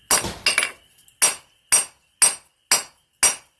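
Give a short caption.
Steady blacksmith hammering.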